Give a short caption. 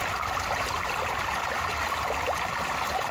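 Shallow, rocky creek trickling over shale stones: a steady, even babble of running water.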